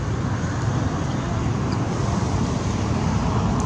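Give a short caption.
Steady outdoor background rumble and hiss.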